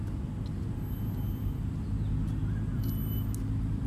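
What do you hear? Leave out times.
Steady low outdoor rumble.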